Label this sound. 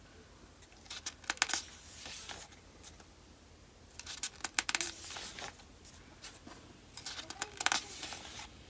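book pages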